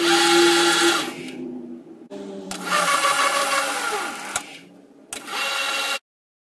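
Myford Super 7 lathe running and turning a small bolt, with a steady machine whine and two stretches of hissing cutting noise from the tool on the metal. The sound drops out abruptly twice and cuts off shortly before the end.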